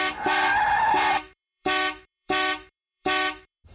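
Car horn honking: one long blast, then three short toots in quick succession.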